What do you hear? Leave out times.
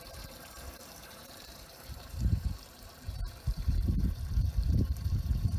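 Water from the helicopter's makeshift cooling system, driven by a 12 volt pump, gushing steadily back into its open container. Wind buffets the microphone in gusts underneath.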